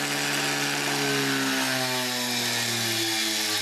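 Ex-treadmill DC motor running at full speed on an SCR speed controller, then its hum falling steadily in pitch from about halfway through as the controller's knob is turned down and the motor slows.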